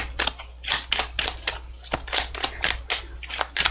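A deck of tarot cards being shuffled by hand: an irregular run of quick card clicks and slaps, several a second, over a steady low hum.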